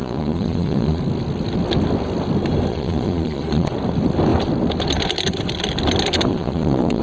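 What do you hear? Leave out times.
Mountain bike riding fast along a dirt forest singletrack, heard from a camera mounted on the bike: steady wind noise on the microphone and tyres rolling on dirt, with the bike rattling and knocking over bumps.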